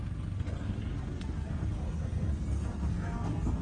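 Car engine idling nearby, a steady low rumble, with faint voices in the background; it cuts off suddenly at the end.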